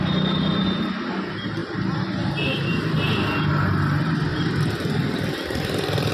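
A motor vehicle engine running steadily, a low even hum, with a few faint high squeaks over it.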